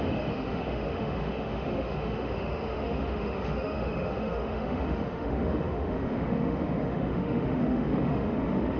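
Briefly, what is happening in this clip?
Keisei 3100-series electric train running, heard from the front cab.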